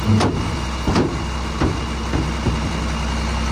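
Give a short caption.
Dump truck's diesel engine running while its hydraulic hoist tips the loaded bed to dump dirt.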